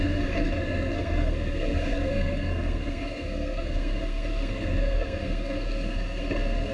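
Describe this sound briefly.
ATV engine running steadily as the quad rides over a rough, rocky dirt trail, with a couple of sharp knocks from the bumps.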